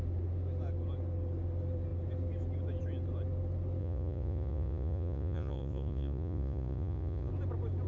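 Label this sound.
car engine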